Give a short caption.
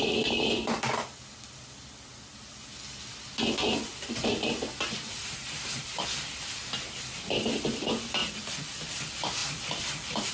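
Metal ladle clanking and scraping against a wok as shredded ginger and chicken pieces are stir-fried and tossed, over a steady sizzle. The clanks come in quick runs.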